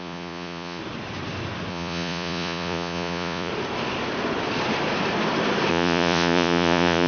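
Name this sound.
freight train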